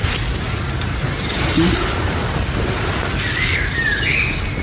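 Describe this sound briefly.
Wild birds singing in short whistled phrases with high chirps, over a steady hiss and crackle from a wood campfire with food cooking on a hot slate.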